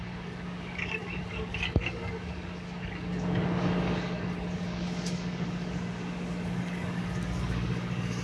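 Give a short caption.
A boat engine running steadily with a constant hum, with water lapping and splashing.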